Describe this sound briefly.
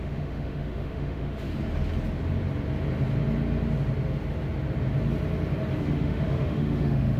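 Mercedes-Benz Citaro O530 city bus heard from inside the passenger cabin while under way.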